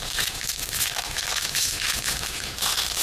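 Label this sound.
foil wrapper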